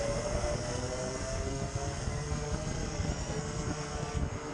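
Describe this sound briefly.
A racing kart's two-stroke engine running flat out, heard onboard. The revs drop several times for corners and climb back up on the exits.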